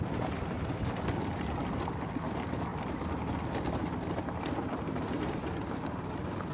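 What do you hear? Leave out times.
Golf cart driving along a gravel road, its tyres crunching and clicking over the stones, with steady wind noise on the microphone.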